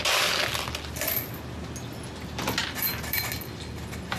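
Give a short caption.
Small pebbles poured into a round glass bowl, rattling and clinking against the glass in several short bursts.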